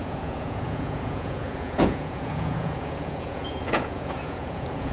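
Jeep Wrangler engine running steadily under a tow-strap pull in mud, with two sharp knocks about two seconds apart.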